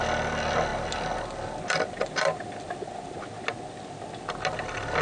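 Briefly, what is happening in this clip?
Underwater camera on a sinking fishing rig, heard through its housing.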